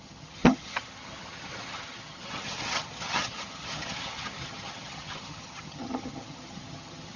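A short knock and a click, then a plastic bag of mashed potato crinkling for about a second as it is lifted and squeezed in gloved hands.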